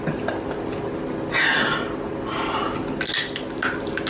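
Close-up eating sounds: chewing and biting into a snow crab leg, with a few sharp cracks from the shell in the second half.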